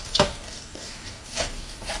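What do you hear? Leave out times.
Knife and fork working through roasted turkey breasts in a metal roasting pan to cut and pull out the cooking twine: irregular clicks and scrapes of the utensils against the meat and pan, over a soft rubbing.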